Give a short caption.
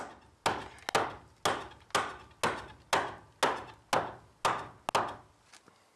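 Hammer striking a wooden block to knock it loose from the barn framing: a few light taps.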